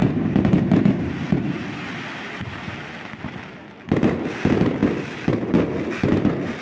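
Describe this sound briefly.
Aerial fireworks display.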